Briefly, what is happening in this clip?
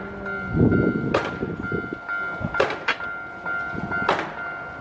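Electric commuter trains crossing a Japanese level crossing.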